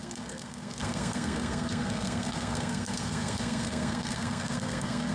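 Daechang (beef large intestine) sizzling in a frying pan in its own rendered fat, with scattered crackles and pops. The sizzle gets louder about half a second in.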